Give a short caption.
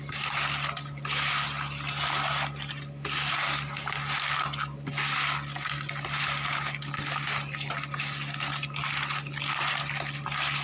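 Gloved hands mixing and rubbing raw fish chunks with salt and sugar in a plastic basin: continuous wet squishing and gritty crunching with small clicks and knocks against the basin. A steady low hum runs underneath.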